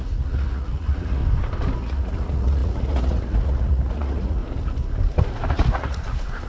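Wind buffeting the microphone as a mountain bike rolls fast down a dirt trail, with tyres running over loose dirt and gravel and the bike rattling. A cluster of sharp rattles and knocks about five and a half seconds in.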